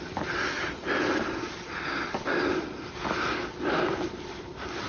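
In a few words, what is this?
breathing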